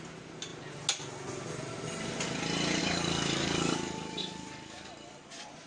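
Metal clicks and clinks from hand work on a Yamaha Yaz motorcycle's clutch with the side cover off, as the slipping clutch is taken apart; one sharp click comes about half a second in. Indistinct voices rise louder through the middle.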